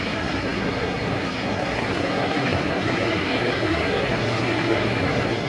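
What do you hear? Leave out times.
Truck engine running steadily while the clutch is tried out after a new clutch master cylinder kit was fitted to cure a leak.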